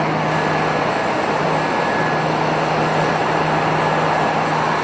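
Steady mechanical noise: a low hum under an even rushing sound, with a faint high whine, unchanging throughout.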